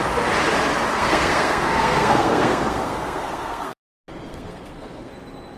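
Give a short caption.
Train running past on the rails.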